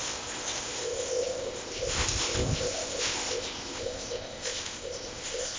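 Dry hay rustling and crackling as a pressed bale is handled and tied with plastic strip, with a thud about two and a half seconds in. Over it, a bird gives a rapid series of short rising-and-falling calls, about two a second.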